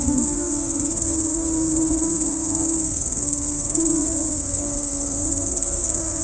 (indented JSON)
{
  "title": "mosquitoes, crickets and deer, South Estonia",
  "date": "2010-07-12 23:23:00",
  "description": "mosquitoes attacking my windscreens while recording evening insect sounds, then a deer crosses in front and starts barking",
  "latitude": "58.21",
  "longitude": "27.18",
  "altitude": "39",
  "timezone": "Europe/Tallinn"
}